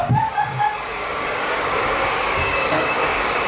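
A woman's short laugh, then a steady rushing noise that begins about a second in and builds slightly.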